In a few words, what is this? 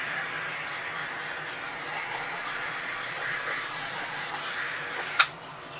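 heat tool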